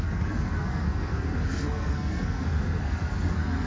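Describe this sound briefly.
Steady low hum and rumble of an Alstom Citadis X05 light rail tram standing at a stop, heard from on board.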